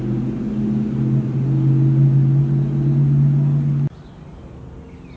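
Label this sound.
bench grinder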